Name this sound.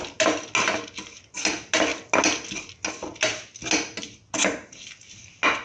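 stirring utensil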